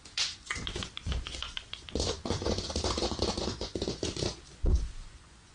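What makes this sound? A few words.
dog claws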